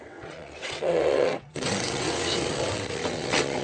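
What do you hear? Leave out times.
A few handling knocks.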